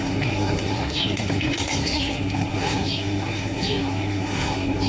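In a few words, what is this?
chirping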